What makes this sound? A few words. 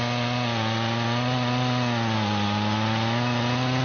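chainsaw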